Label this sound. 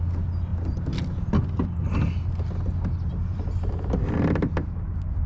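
fishing gear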